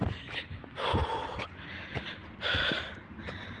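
A man breathing hard while climbing a slope, two loud breaths about a second in and near three seconds, with footfalls knocking on loose gravelly ground.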